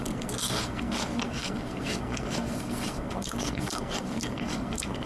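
A person chewing a bite of SugarBee apple: faint, crisp crunching in many small, irregular crunches from the very firm, crunchy flesh.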